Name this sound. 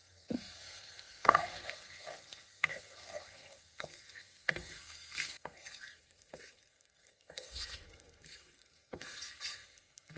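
pan cooking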